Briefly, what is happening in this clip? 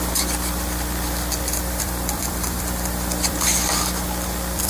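Small scissors snipping paper.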